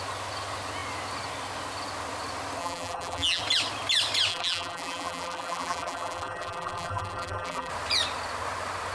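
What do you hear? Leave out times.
Rose-ringed parakeet giving a quick run of about five harsh, shrill squawks.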